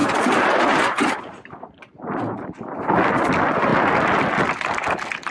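Loud crowd din from a gathering of children and adults, with clapping, in two bursts that drop away briefly about two seconds in.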